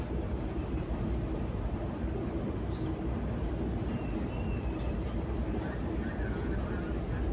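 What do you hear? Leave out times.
Steady low rumble with a constant mid-pitched hum running unchanged: ship's machinery and wind heard on board a general cargo ship in heavy seas.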